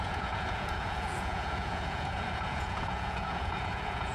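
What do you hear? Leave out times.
Class 205 'Thumper' diesel-electric multiple unit passing.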